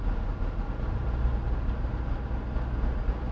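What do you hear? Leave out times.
A vehicle in motion heard from on board.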